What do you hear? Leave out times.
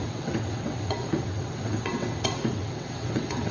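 Wooden spatula stirring vegetables frying in a pot on a gas stove, with sizzling and frequent small irregular knocks and scrapes of the spatula against the pot.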